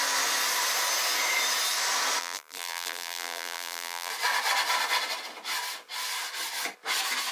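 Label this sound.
table saw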